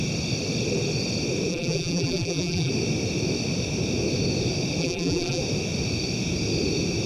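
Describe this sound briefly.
Steady outdoor night ambience: a continuous high-pitched insect chorus, slightly pulsing, over a low steady rumble.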